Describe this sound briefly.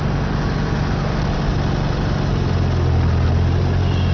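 Farmall Super A tractor's four-cylinder engine running steadily, its low note shifting a few times.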